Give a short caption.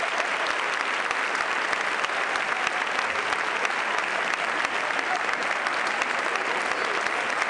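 Audience applauding steadily throughout.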